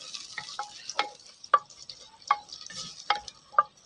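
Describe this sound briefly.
Sliced onions sizzling in ghee in a clay pot while a wooden spoon stirs them.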